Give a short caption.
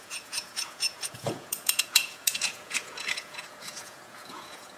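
Angle grinder cutting into a steel coupler nut spinning in a mini metal lathe's chuck, used as a makeshift parting tool.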